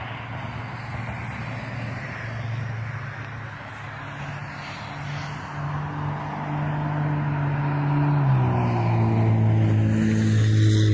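Highway traffic noise, with a low engine drone that drops in pitch about eight seconds in and grows louder toward the end.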